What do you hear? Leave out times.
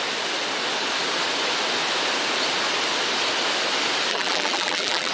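Steady, even hiss of outdoor background noise, with no distinct events and almost nothing in the low end.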